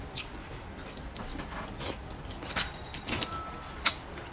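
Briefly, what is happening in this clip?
Close-miked chewing and mouth sounds of a person eating, with scattered short clicks and smacks, a few ringing briefly like chopsticks touching a ceramic bowl.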